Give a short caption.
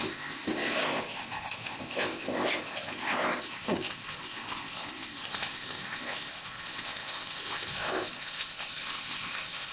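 Cashew nuts, almonds and raisins frying in ghee in a nonstick pan.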